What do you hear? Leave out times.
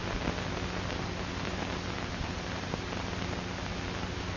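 Steady hiss and low hum of a 1930s film soundtrack.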